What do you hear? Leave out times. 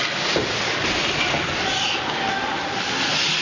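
Ice hockey rink sounds during play: a steady scraping of skates on the ice, with a few sharp clacks of sticks and puck and some distant voices.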